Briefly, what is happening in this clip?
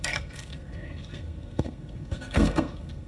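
Scattered light clicks and knocks from a wooden cuckoo clock case and its parts being handled as it is turned over and its porch lifted off.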